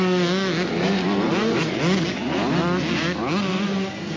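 Several small youth motocross bikes revving on a dirt track, their engine notes rising and falling and overlapping as the riders throttle on and off.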